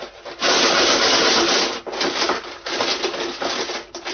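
Dice shaken inside a felt top hat: a loud dense rattle for about a second, then a run of shorter rattling bursts, about four a second.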